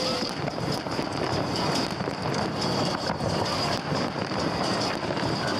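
Aerial fireworks going off in quick succession: a continuous run of sharp pops and crackles over a steady rumbling noise.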